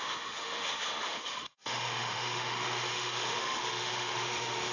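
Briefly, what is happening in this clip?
Empty peat wagons of a narrow-gauge industrial train rattling and clattering as they roll past over the rail joints, a dense run of clicks and knocks.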